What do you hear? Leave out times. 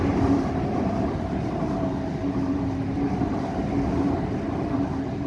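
Sydney Trains Waratah double-deck electric train passing close by on the tracks.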